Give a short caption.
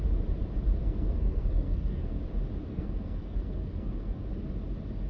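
Tammermatic T700 Lux rollover car wash working over the car, heard from inside the car's cabin: a loud, steady rumbling rush of the machine's brushes and water or air against the body.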